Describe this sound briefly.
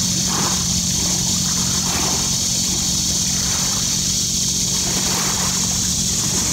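Insect chorus, a continuous high buzz, over a low steady hum.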